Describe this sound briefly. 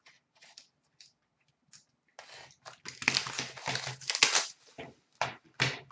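A box of hockey card packs being opened by hand: the cardboard box torn open and the foil packs handled and torn, a long run of irregular crinkling, rustling and tearing.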